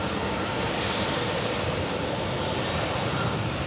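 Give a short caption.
Jet engines of a Boeing 737 and an Airbus A330 at takeoff thrust on the runway.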